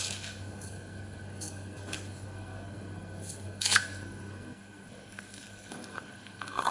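Kitchen handling sounds: a few sharp taps and scrapes of a wooden spoon in a ceramic bowl as spices are spooned in and a marinade is stirred, the loudest tap about three and a half seconds in. A low hum underneath stops about four and a half seconds in.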